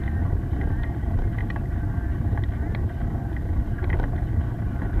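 Steady wind buffeting on the microphone and low road rumble from a camera riding along a rough road shoulder, with scattered light rattling ticks.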